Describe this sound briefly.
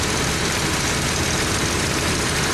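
Car engine idling steadily in the open engine bay after an ignition timing check, with its advance found to be working.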